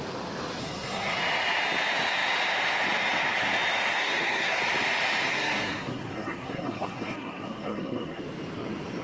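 Lockheed C-5 Galaxy's four turbofan engines running as it rolls along the runway. A piercing high whine swells in about a second in and holds. It cuts off abruptly about five and a half seconds in, leaving a quieter, even jet rush.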